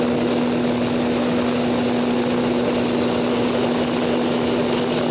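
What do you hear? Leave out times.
Acroduster SA750 biplane's piston engine and propeller running at steady power in flight, heard from the cockpit as a constant drone over rushing wind.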